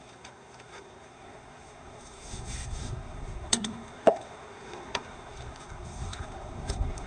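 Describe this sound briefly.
A long white PVC pipe and its elbow fittings being handled.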